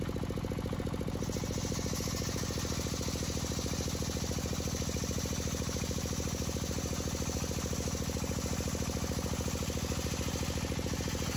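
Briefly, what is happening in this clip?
Home-built table circular saw ripping a dry teak board lengthwise.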